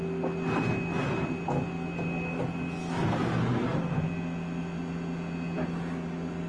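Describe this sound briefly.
Mazak SQR-200 CNC lathe running a turning program: a steady machine hum.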